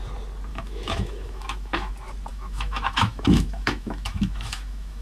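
Handling noise as a light is taken down: irregular small clicks and knocks, with one louder thump about three and a half seconds in.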